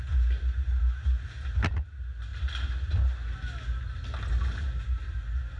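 Bowling alley din: a steady low rumble of bowling balls rolling on the lanes, with one sharp knock a little under two seconds in and a few fainter knocks after it.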